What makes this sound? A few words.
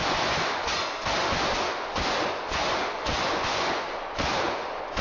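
pistol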